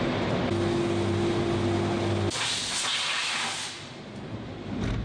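A compressed-air blow gun hisses loudly for about a second and a half, blowing aluminium chips off an engine case inside a CNC machining centre, over a steady machine hum. Near the end, two sharp thumps come from the machine's sliding door being handled.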